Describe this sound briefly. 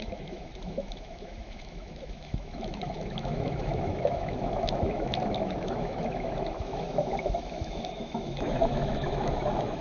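Muffled underwater noise picked up through a camera housing.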